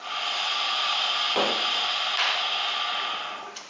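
Hookah drawn on through its hose, the water in the base bubbling steadily for about three and a half seconds, with two short louder gurgles partway through.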